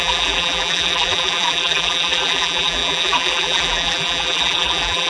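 Steady hiss of radio static from a C. Crane CC Skywave SSB 2 portable receiver's speaker on the aviation band, with no voice readable. The hiss cuts off abruptly near the end.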